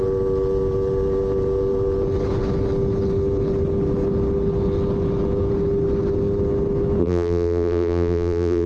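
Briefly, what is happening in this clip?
Suzuki Raider Fi's single-cylinder four-stroke engine, freshly refreshed with a light port job and cam upgrade, running hard at a steady, near-constant pitch as the bike is ridden, with wind rushing over the microphone.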